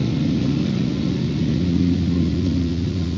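A motor engine running steadily at idle: an even low hum that holds the same pitch throughout.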